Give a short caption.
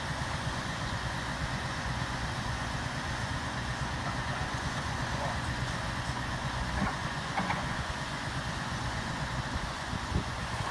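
Lorry-mounted crane at work: the truck's diesel engine running steadily to drive the crane's hydraulics while it slowly lowers a suspended stone load. A steady whine sits over the low engine rumble, with a few faint knocks.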